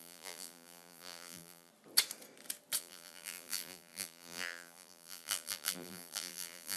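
Knife cutting into a pineapple: a run of irregular crisp clicks and crackles, the sharpest about two seconds in.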